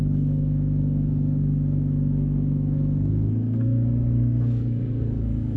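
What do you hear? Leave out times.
1998 Honda Civic hatchback's engine running, heard from inside the cabin.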